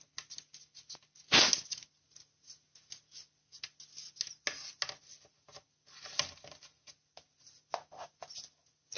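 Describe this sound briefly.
White cockatoo gnawing on a wooden skirting board or door frame: a steady run of irregular small clicks and cracks of beak on wood.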